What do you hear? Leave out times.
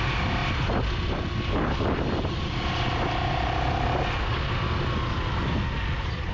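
Small motorcycle's engine running while riding, its pitch rising and falling with the throttle and gear changes.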